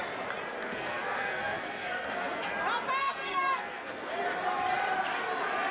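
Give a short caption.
A basketball dribbled on a hardwood gym floor, heard under the steady talking of a large crowd of spectators.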